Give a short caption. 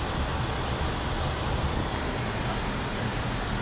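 Steady flight-deck noise of an Airbus A320-200 on final approach: an even, unbroken din of airflow and engine noise, heaviest in the low end.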